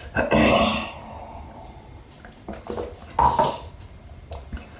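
A sip from a paper cup followed by an audible sighing exhale, then about three and a half seconds in a short sharp tap as the paper cup is set down on the counter.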